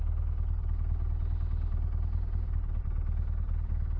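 Motorcycle engine running steadily at low revs, a low even rumble, as the bike rolls slowly.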